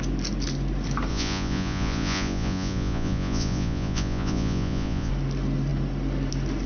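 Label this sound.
tape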